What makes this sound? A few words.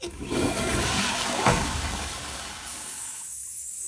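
toilet flush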